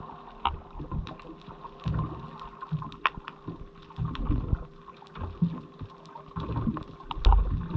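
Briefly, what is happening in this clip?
Underwater audio from an action camera in its waterproof housing.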